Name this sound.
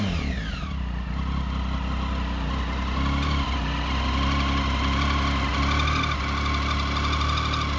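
motorcycle engine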